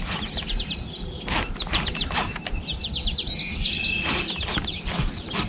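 Small birds singing in rapid, high trills: quick runs of repeated chirps, several times over, with a brief steady whistled note about three and a half seconds in.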